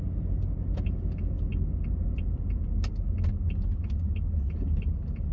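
Car interior road and engine rumble while driving. From about half a second in, a turn signal ticks evenly, about three ticks a second, as the car turns off the road.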